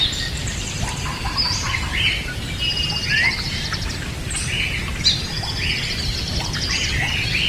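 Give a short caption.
Birds chirping and trilling, many short overlapping calls throughout, over a low steady rumble.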